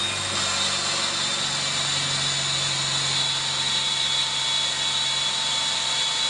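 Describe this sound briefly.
Cordless drill spinning up and running steadily with a high motor whine, boring a hole into wood.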